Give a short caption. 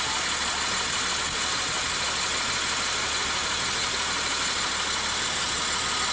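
Fire engine's engine running steadily, with hoses coupled to its pump.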